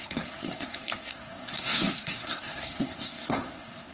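Pokémon trading cards being handled: a series of light taps and rustles as stacks of cards are gathered and shuffled on a cloth-covered table, with one louder knock near the end.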